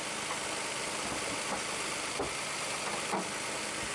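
Nissan Xterra's 4.0-litre V6 idling steadily, heard from over the open engine bay, with a few short clicks over it.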